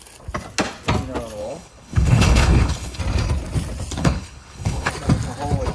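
A heavy quad ATV being pushed by hand across an enclosed trailer's metal floor on a wheeled jack: a sharp click about a second in, then a loud rolling rumble about two seconds in, followed by scattered knocks. Brief voices come in between.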